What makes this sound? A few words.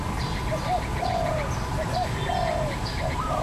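dove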